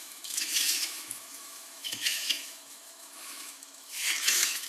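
Knife slicing through raw fish fillet onto a wooden cutting board: about three soft, faint cuts.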